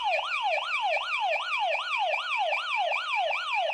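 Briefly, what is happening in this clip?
HOMSECUR H700 burglar alarm siren wailing in rapid, continuous up-and-down sweeps: the alarm has been set off by a door contact sensor opening while the system is armed.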